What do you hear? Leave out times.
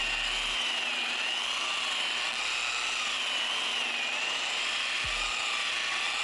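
Inexpensive dual-action polisher running with compound on a foam pad against car paint, cutting out wet-sanding marks.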